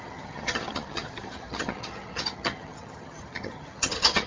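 Irregular metallic clicks and ticks of hand tools at work on the mounting screws of a folding-arm awning on a camper van. A louder cluster of clicks comes about four seconds in.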